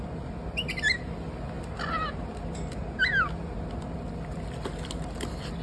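Lorikeets giving three short chirping calls about a second apart, each a quick up-and-down sweep in pitch, followed by a few faint clicks.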